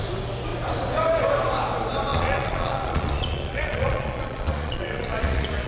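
Basketball game on a hardwood gym floor: a ball bouncing, sneakers giving short high squeaks, and players' voices calling out, all echoing in a large hall over a steady low rumble.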